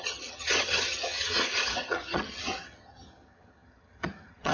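Rustling and handling noise from trading cards and their packaging being handled for about three seconds, then a short pause and two sharp knocks on the table near the end.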